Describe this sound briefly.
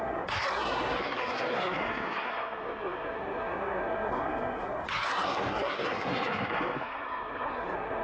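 M270 Multiple Launch Rocket System firing rockets in a ripple.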